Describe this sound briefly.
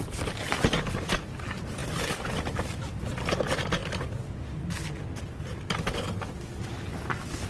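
Hiking boots crunching and scuffing on loose gravel, a run of irregular crunches and small clicks.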